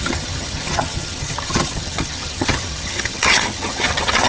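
Paper pages of a spiral-bound printed service manual rustling as they are handled and turned, with scattered soft clicks, a louder rustle about three and a half seconds in, and a few sharp paper crackles near the end.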